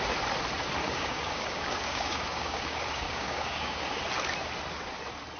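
Steady hiss of heavy rain, fading out over the last second.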